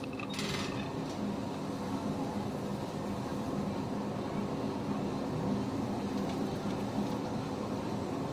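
A steady low mechanical rumble with a constant hum running under it.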